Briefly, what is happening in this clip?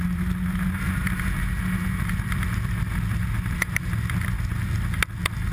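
A vehicle engine running steadily at speed.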